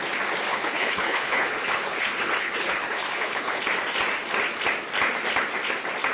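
Lecture-hall audience applauding: many people clapping steadily after the closing thanks, dying down a little toward the end.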